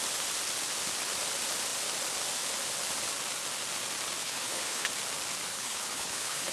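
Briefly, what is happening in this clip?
Firemaple Star X1 gas canister stove burning, a steady hiss with a faint hum while it heats food.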